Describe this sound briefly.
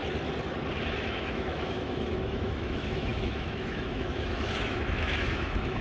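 Narrow-gauge iron ore train hauled by a Clyde/GM CK-class diesel-electric locomotive and a DE-class diesel-electric locomotive, approaching with a steady engine drone over the rumble of the train.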